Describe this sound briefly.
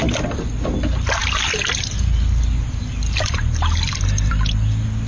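Water sloshing and splashing in a plastic tub as an aluminum casting is lifted out and handled.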